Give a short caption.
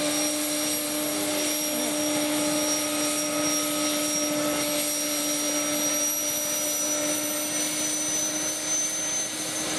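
Army Air Corps Gazelle helicopter's Turbomeca Astazou turboshaft engine starting up.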